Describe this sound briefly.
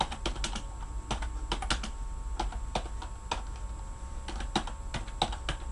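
Typing on a computer keyboard.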